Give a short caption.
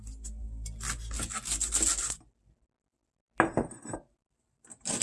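A wooden spoon stirs chopped vegetables in water in a saucepan, with light scraping and knocking.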